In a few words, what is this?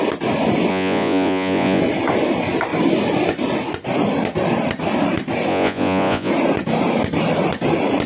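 tool strokes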